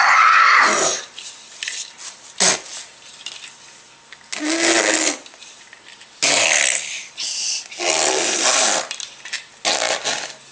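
A child blowing raspberries, lips buzzing wetly: a long, loud one at the start, then four shorter ones a second or two apart, with a sharp click in between.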